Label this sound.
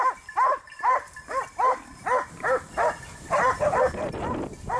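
dog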